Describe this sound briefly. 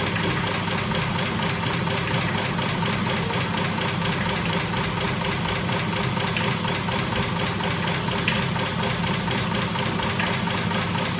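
Homemade magnet-driven crankshaft machine running steadily: small DC electric motors spinning its flywheel and linkages, giving a steady hum with a fast, even rattle.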